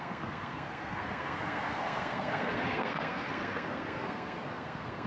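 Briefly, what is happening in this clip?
A car passing by on the street.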